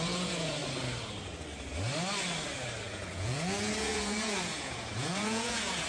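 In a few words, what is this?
engine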